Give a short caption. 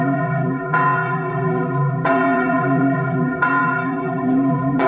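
Church bells of the Duomo di San Giorgio tolling a death knell.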